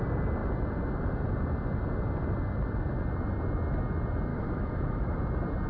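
Onboard audio of a fixed-wing FPV plane in cruise flight: a steady rush of wind over the camera mixed with the drone of its brushless motor (Brotherhobby Avenger 2808) and 8-inch propeller. A faint, steady high whine runs through it.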